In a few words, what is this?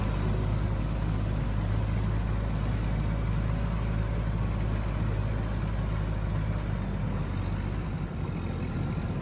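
engine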